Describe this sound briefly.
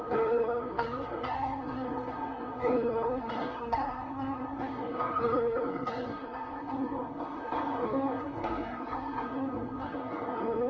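Church bells in a bell tower ringing.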